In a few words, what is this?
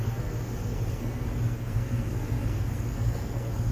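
truck engine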